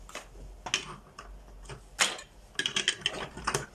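Plastic Duplo bricks clicking and clattering as they are handled and picked through in a loose pile, with a sharper clack about two seconds in and a quick run of clicks near the end.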